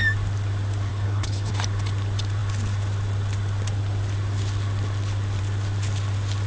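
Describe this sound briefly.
Young kittens stirring: soft scattered rustling and scratching with a few brief, faint high squeaks, over a steady low hum.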